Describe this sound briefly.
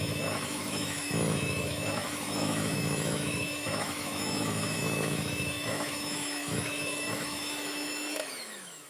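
Electric hand mixer (Miyako) running steadily at one speed, its beaters churning through thick cake batter in a bowl.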